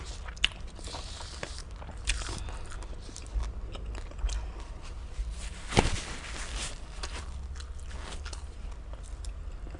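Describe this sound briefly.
Close-miked eating: biting and chewing with many short, crisp crunches of crispy deep-fried pork belly (lechon kawali), over a steady low hum.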